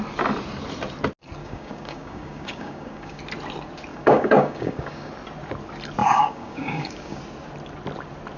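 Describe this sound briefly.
Mouth and hand sounds of people eating chicken curry and rice with their fingers: chewing, biting and wet smacking.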